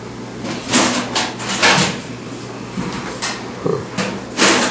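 Several short, sharp knocks and clatters, the loudest about a second in, about two seconds in and again near the end, with fainter ones between.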